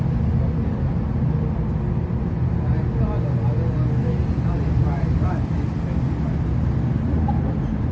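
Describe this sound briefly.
A steady low rumble.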